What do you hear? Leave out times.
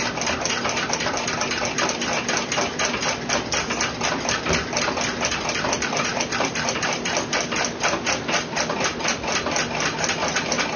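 Russian submarine clock movement ticking rapidly and evenly.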